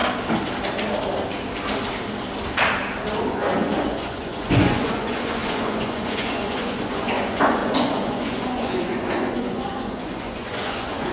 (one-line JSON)
{"title": "Erlangen, Deutschland - waiting for the doctor", "date": "2013-06-06 11:30:00", "description": "office and X-ray sounds, slamming of doors, voices", "latitude": "49.59", "longitude": "11.03", "altitude": "285", "timezone": "Europe/Berlin"}